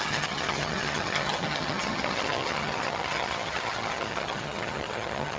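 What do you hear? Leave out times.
00 gauge model locomotive and coaches running on the layout's track: a steady whir and rumble of motor and wheels, with clicks over rail joints.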